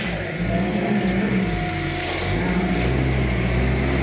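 A vehicle engine running close by, a low rumble whose pitch drifts up and down, with a brief hiss just after the start.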